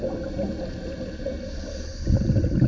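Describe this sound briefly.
Underwater sound picked up through a GoPro housing: a scuba diver's regulator and exhaled bubbles gurgling in irregular surges.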